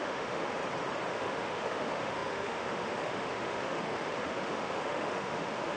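Rushing water of a river rapid: a steady, even rush with no breaks.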